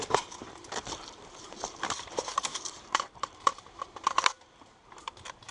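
Irregular clicks and crunches of someone moving on foot, with a dense cluster between about three and four and a half seconds before it goes quieter: footsteps on a dry woodland path and the rattle of rifle and kit.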